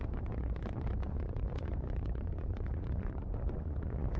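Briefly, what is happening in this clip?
Wind buffeting the microphone of a skier's camera during a fast downhill run, a steady low rumble, with skis rushing and scraping over groomed snow.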